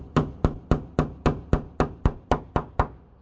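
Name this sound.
hammer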